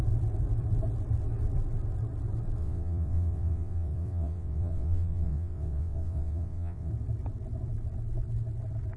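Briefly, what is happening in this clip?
Dodge Nitro SUV driving on a snow-covered road, heard from inside the cabin: a steady low rumble of engine and tyres.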